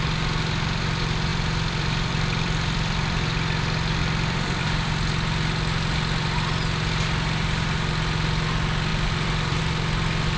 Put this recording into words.
Village entrance, Nearby train tracks, After the train passes, Pumps, School children's voice, Bird cry